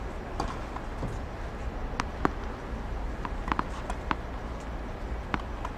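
Tennis ball bouncing and sneakers tapping on a hard court: several sharp, irregular taps, the loudest about two seconds in, over a steady low hum.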